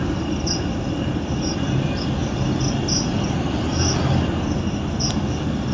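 Crickets chirping, faint short chirps repeating at an irregular pace over a quiet night-time background hiss.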